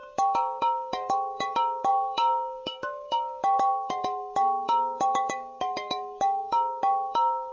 hoscheid, sound object, lithophon
Aside of the walkway nearby a small stream on the Hoscheid Klangwanderweg - sentier sonore, is this sound object by Michael Bradke entitled Lithophon.
Its a group of stone plates framed in a steel construction, that can be played with rubber ball sticks.
Recording no. 1
more informations about the Hoscheid Klangwanderweg can be found here:
Hoscheid, Klangobjekt, Lithophon
Abseits vom Weg neben einem kleinen Fluss auf dem Klangwanderweg von Hoscheid steht dieses Klangobjekt von Michael Bradke mit dem Titel Lithophon. Es ist eine Gruppe von Steinplatten, umrahmt von einer Stahlkonstruktion, die mit Gummistöcken gespielt werden. Aufnahme Nr. 1.
Mehr Informationen über den Klangwanderweg von Hoscheid finden Sie unter:
Hoscheid, élément sonore, lithophone
Un peu en retrait du chemin, à proximité d’un petit ruisseau sur le Sentier Sonore de Hoscheid, se trouve un objet acoustique de Michael Bradke intitulé le Lithophone.